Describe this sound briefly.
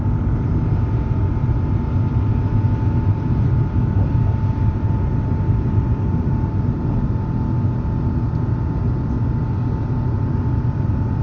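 Airbus A350-941 climbing out after takeoff, heard inside the cabin.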